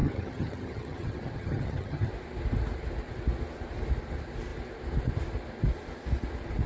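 A diamond-cut carbide burr rolled and pressed by hand across a patch of modelling clay on a paper pad, imprinting a diamond texture. It makes soft, irregular low bumps and rubbing over a faint steady background hum.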